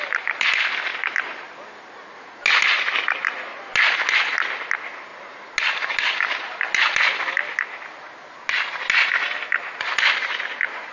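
Fireworks display: volleys of aerial fireworks going up about every three seconds, each a cluster of sharp bangs followed by a hissing, fizzing tail that fades before the next volley.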